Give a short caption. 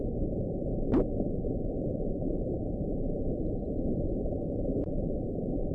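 NOAA hydrophone recording of the Bloop, the 1997 ultra-low-frequency underwater sound, played sped up.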